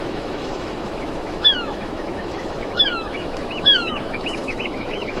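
Birds calling outdoors over a steady background hiss: a few short falling calls, and a quick run of short piping notes near the end.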